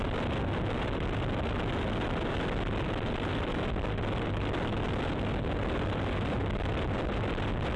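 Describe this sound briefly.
BMW R1200GS boxer-twin engine running steadily at cruising speed on a dirt road, loud, with heavy wind buffeting on the camera microphone.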